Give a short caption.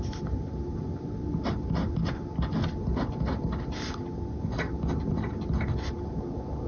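Lamy 2000 fine-nib fountain pen writing on dot-grid paper: faint, irregular scratches and small taps of the nib as each letter is formed.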